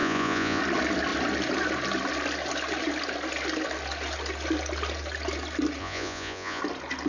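A toilet flushing: a loud, steady rush of water that stops shortly before a cut.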